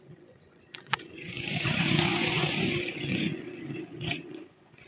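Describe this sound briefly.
Diesel engine of a loaded oil-palm truck revving hard in two long surges.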